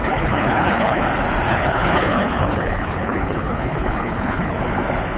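Small waves breaking and washing up onto a sandy beach: a steady rush of surf.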